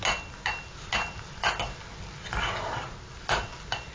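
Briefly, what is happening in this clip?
A metal spoon stirring thick poppy seed filling in a stainless steel pot: soft scraping through the filling, broken by about eight sharp clinks of the spoon against the pot's side, some with a brief metallic ring.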